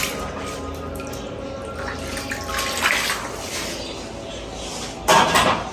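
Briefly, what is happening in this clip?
Water dripping and splashing, with scattered clicks.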